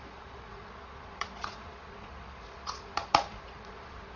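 Eating from a bowl with a metal spoon: about six sharp clicks and clinks, spaced out, with a quick cluster about three seconds in holding the loudest one. A low steady hum sits underneath.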